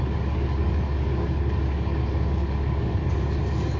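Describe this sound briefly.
Cummins ISL9 inline-six diesel of a 2012 NABI 40-SFW transit bus running steadily, heard from on board the bus. It is a low, even rumble that does not change in pitch or level.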